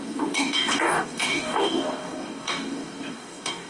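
Metal spoon scraping and knocking against a glass bowl as chicken keema mixture is scraped out into a steel pan: a run of irregular clinks, some with a brief ring.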